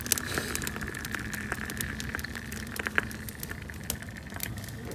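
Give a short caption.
Cooking fire of paper, dry grass and sticks catching in a makeshift brick stove: sharp crackles and pops over a steady hiss.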